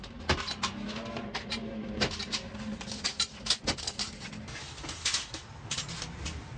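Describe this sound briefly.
Irregular metallic clinks and knocks of steel sheet and strips being cut on a hand lever shear and handled, over a low workshop hum.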